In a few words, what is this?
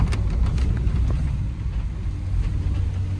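bus engine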